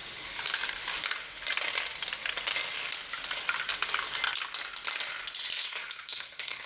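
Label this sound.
spray can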